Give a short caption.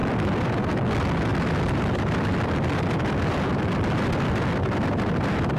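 Steady noise of a boat under way or standing by, its engine running under wind buffeting the microphone.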